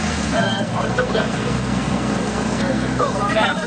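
Ford Focus RS WRC rally car's turbocharged four-cylinder engine idling with a steady low hum, with people talking around it.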